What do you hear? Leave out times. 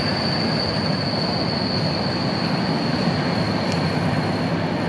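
A 1/16-scale RC excavator's 3D-printed hydraulic pump and drive running under load: a steady mechanical noise with a thin whine.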